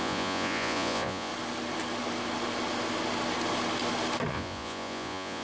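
Hand-pumped hydraulic lug crimper worked through its final pumps as the dies close on a battery-cable lug: a short click about half a second in and a louder knock about four seconds in, over a steady hum.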